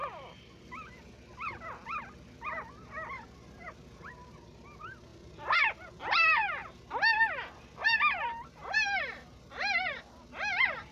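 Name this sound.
puppy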